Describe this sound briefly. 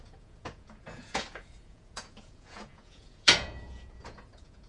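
Scattered clicks and knocks of a cordless drill and screws being handled.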